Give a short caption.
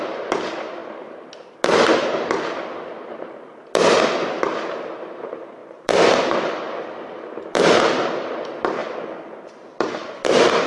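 A 42-shot brocade crown firework cake firing shot after shot.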